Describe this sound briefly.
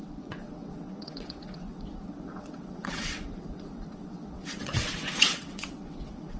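Meat injector pushing butter marinade into a raw chicken: quiet wet squishing with a couple of brief louder squirts.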